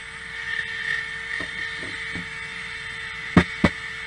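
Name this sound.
rotary tool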